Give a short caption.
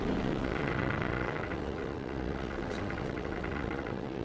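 Large bus engine running as the bus drives, heard from inside the cabin, with a few sharp clicks and rattles.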